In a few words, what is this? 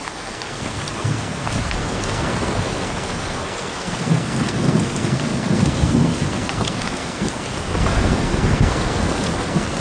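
thunderstorm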